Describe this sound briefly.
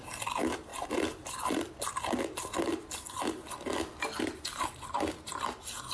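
Hard ice cubes being bitten and chewed.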